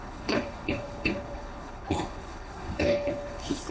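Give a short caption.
Metal-on-metal clanks and knocks as the BMW R90/6 crankshaft is worked out of its aluminium engine case, about seven sharp knocks at uneven intervals. A few of them leave a brief metallic ring.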